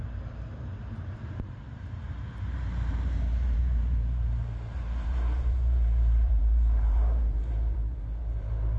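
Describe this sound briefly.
Lockheed C-130 Hercules's four turboprop engines running as the aircraft rolls along the runway.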